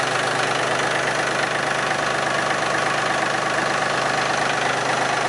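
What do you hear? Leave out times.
Yanmar US330 tractor's diesel engine idling steadily.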